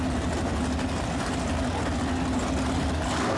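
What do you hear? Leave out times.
Two super stock drag cars' V8 engines idling steadily, led by the 425-horsepower 1963 Chevrolet, with no revving.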